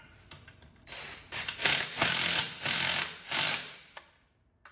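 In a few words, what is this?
power drill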